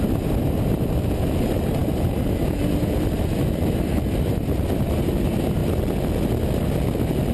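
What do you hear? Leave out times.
Car driving at speed, heard through a camera mounted outside on its body beside the front wheel: a steady rumble of wind, tyre and engine noise.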